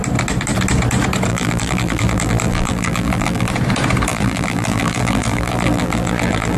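Fast typing on a Dell SK-8135 membrane keyboard with rubber dome switches: a rapid patter of soft key clicks that thins out about a second before the end.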